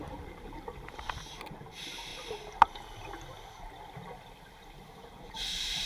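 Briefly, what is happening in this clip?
Scuba diver breathing through a regulator underwater.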